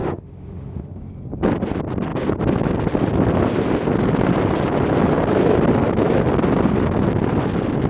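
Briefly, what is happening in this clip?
Wind rushing over the microphone of a camera on a moving motorcycle, with the bike's running noise underneath.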